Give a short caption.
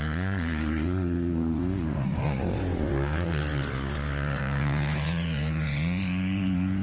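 Motocross dirt bike engine running, its pitch rising and falling again and again as the throttle is blipped.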